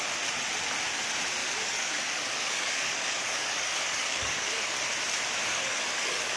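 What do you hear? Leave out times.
Hailstorm.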